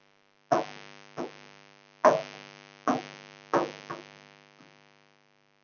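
Pen or fingertip tapping an interactive whiteboard screen, about seven sharp knocks at an uneven pace, each followed by a short ringing decay from the board, stopping about four and a half seconds in.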